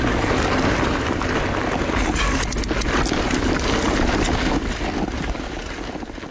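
Mountain bike riding over a rocky gravel track: a crunching, clattering ride noise of tyres, stones and the rattling bike, with wind rumbling on the microphone. It fades away over the last two seconds.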